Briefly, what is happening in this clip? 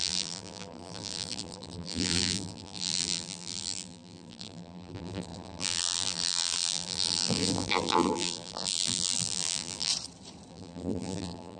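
Thin plastic sheeting crinkling and rustling in irregular bursts as a hand grips and shifts the bag-wrapped water jug.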